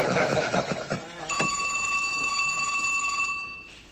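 Men laughing and talking, then a telephone rings once, a steady bell-like ring of about two seconds starting about one and a half seconds in and fading near the end.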